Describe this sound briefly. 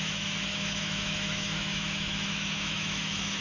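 Angle grinder grinding steel angle iron.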